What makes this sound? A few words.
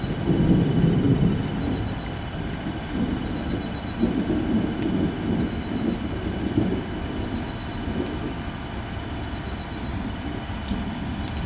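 rumble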